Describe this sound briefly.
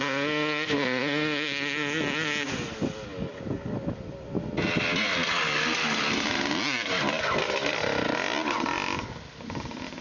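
Honda CR250 single-cylinder two-stroke motocross engine ridden hard, revving up and down again and again with its pitch rising and falling. The throttle shuts off briefly a few times before the engine revs up again.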